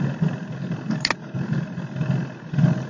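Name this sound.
mouse click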